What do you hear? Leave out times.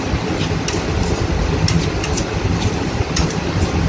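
Chopsticks mixing a wet marinade of chicken, mushrooms and red dates in a stainless steel bowl, with irregular light clicks as they hit the bowl, over a steady low rumble.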